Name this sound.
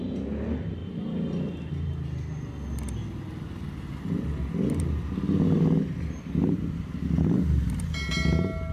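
motorcycle exhaust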